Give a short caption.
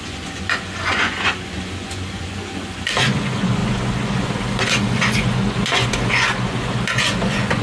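A metal ladle scraping and clinking against a steel cooking pot and a metal tray as mushrooms are tipped into the pot and stirred: a long irregular run of short scrapes and clanks.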